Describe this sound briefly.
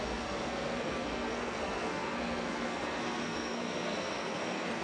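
Light-rail train running beside an underground platform and slowing as it pulls in, with a steady loud rumble and low hum.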